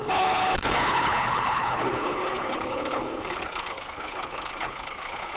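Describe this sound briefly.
Car on a winter road: steady engine and road noise.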